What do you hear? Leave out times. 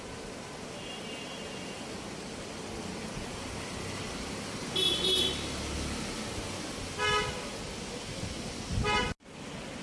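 Vehicle horns honking in the street.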